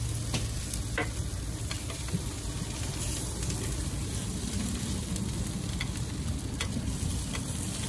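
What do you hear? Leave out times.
Beef burger patties sizzling on a steel flat-top griddle, with scattered clicks and knocks of a metal masher and spatula against the plate.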